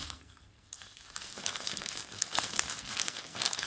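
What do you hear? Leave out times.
Plastic courier mailer bag crinkling and tearing as it is opened, in bursts of rustling and crackling with two short quieter pauses.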